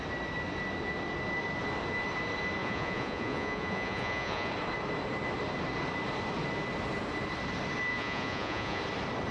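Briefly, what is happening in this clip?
Boeing 747-400 freighter's four jet engines running with a steady high whine.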